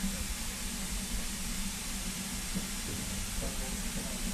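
BR Standard Class 4 steam tank locomotive standing, hissing steam steadily over a low steady hum.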